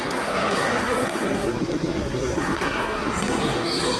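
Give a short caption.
Table tennis rallies: the ball clicking off the paddles and bouncing on the table, heard in a large echoing hall over a steady background of voices.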